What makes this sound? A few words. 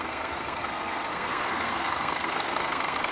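bus engine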